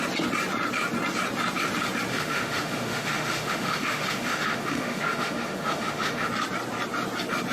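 A dog panting faintly, quick even breaths at about three a second.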